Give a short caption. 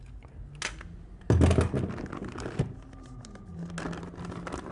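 Crumpled kraft packing paper rustling and a cardboard box being handled, in irregular bursts with a few sharp knocks.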